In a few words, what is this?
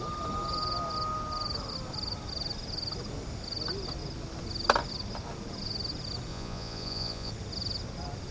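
cricket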